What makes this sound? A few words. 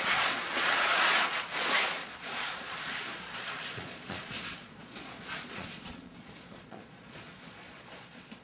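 fabric rubbing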